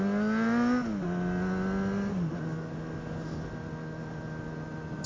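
Motorcycle engine pulling hard under acceleration, its pitch rising for about a second, then dropping as it shifts up. It holds for a moment, drops again with a second upshift about two seconds in, and settles to a steady cruise.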